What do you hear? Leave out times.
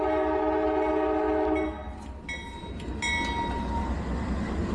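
Norfolk Southern diesel freight locomotive's multi-chime air horn sounding for the grade crossing.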